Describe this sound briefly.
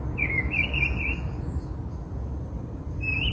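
Small birds chirping.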